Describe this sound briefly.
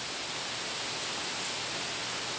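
Steady background hiss with a faint low hum and no distinct event.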